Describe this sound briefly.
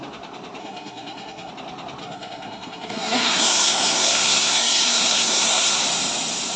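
Tipper truck running with a loud, steady hissing rush as its body tips up to dump gravel.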